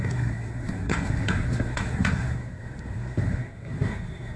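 Plastic spatula patting and pressing a potato-semolina mixture flat in a metal pan lid: a run of sharp taps, four close together in the first half, then a few more spaced out.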